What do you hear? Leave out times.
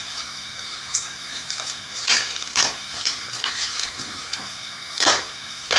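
Hands handling a trading card in a rigid clear plastic holder and a cardboard card box: scattered light clicks, taps and rustles.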